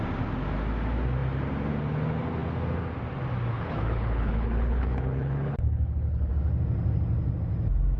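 Diesel harvest machinery running in the field: the combine and the tractor with its grain cart, engine tones rising and falling. About five and a half seconds in, the sound cuts abruptly to a corn-loaded semi truck's diesel engine driving along, a lower, steady rumble.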